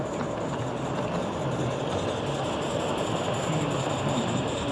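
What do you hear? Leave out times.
Accucraft live-steam model of the Talyllyn locomotive Dolgoch running along the track with its coaches, giving a steady hiss of steam.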